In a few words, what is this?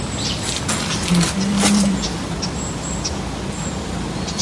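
outdoor ambience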